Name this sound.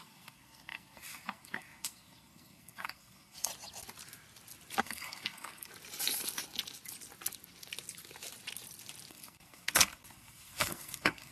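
frying oil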